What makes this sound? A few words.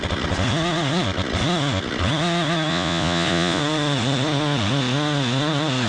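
chainsaw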